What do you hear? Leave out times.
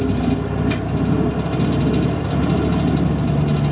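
City bus engine and road noise heard from inside the cabin while the bus drives.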